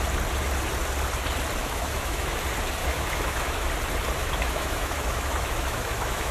refrath, im letsch, holzbrücke, kleiner bach
abfahrt eines pkw, das plätschern des abfliessenden baches unter der brücke, morgendliche vögel udn mückenschwärme im sonnenlicht
soundmap nrw - social ambiences - sound in public spaces - in & outdoor nearfield recordings11:24